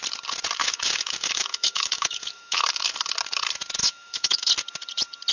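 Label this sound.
plastic wrap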